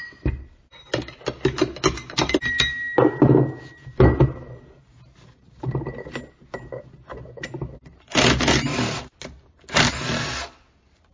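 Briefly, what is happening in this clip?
Metal parts of a Detroit Diesel turbocharger clinking and knocking as it is taken apart.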